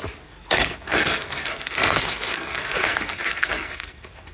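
Packaging crinkling and rustling as clothing is handled, a dense run of crackles starting about a second in and dying down near the end.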